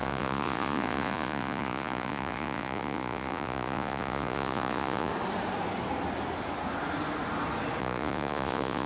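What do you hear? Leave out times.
City street traffic.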